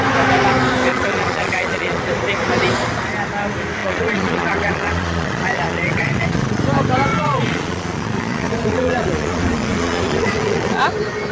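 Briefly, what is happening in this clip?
A few faint low knocks.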